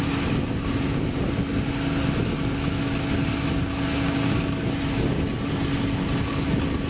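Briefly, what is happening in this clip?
Diesel engines of a Sumitomo HA60C asphalt paver and a tipping dump truck running steadily, a constant hum holding one strong, unchanging pitch.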